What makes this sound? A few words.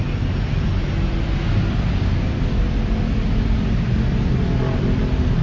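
rain and traffic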